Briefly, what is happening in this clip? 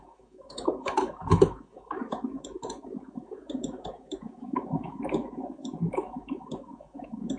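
Irregular clicks of a computer mouse and keyboard keys, some singly and some in quick runs, over faint steady background noise.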